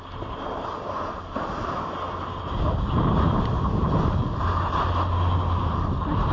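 Snowboard sliding and scraping over choppy snow, with wind buffeting the camera microphone; the rumble gets louder about two and a half seconds in.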